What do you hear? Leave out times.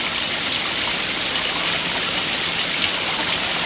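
Clear mountain stream flowing steadily over rocks.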